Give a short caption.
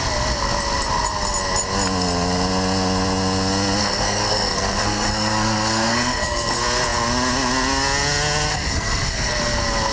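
Rotax Max 125 cc two-stroke kart engine heard from on board, loud, its revs climbing on the straights and dropping sharply under braking into the corners, over and over.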